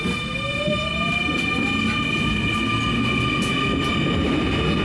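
Nankai 9000 series electric train's VVVF inverter and traction motors, heard inside the motor car. A whine rises steadily in pitch as the train accelerates, over steady high inverter tones and the rumble of wheels on track. A second rising whine with a low hum comes in near the end.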